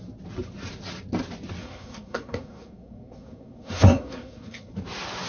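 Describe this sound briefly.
Unboxing a speaker: cardboard box and foam packing knocked and handled.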